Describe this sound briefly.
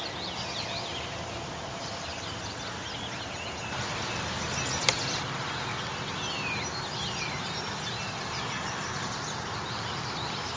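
Small birds chirping, short high falling notes scattered throughout, over a steady low outdoor rumble.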